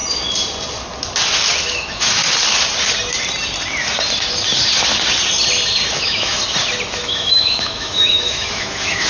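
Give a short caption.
Forest ambience.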